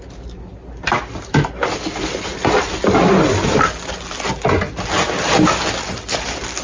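Clear plastic bag crinkling and rustling as a blow dryer wrapped in it is handled and lifted out of a cardboard box. It starts about half a second in, with several sharp clicks and knocks among the crinkling.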